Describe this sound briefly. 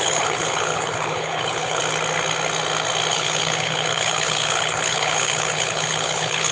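Tracked combine harvester's engine running steadily under load as it cuts and threshes the crop, a constant hum with machinery noise over it.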